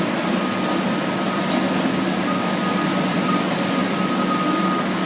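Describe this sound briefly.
Backup alarm of heavy earthmoving equipment (bulldozers and a loader) beeping over and over, over the steady drone of diesel engines.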